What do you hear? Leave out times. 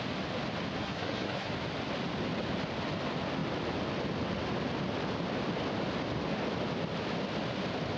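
Post-fire flash flood: a dark, muddy debris flow rushing down a rocky streambed, a steady, loud rush of water.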